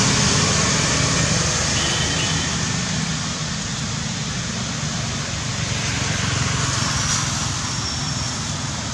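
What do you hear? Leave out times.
Steady outdoor road-traffic noise, with a low hum and several swells as vehicles pass.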